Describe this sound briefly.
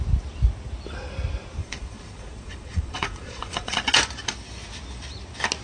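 Handling noise of a plastic caulk cartridge turned in the hand close to the microphone: light rubbing and scattered clicks.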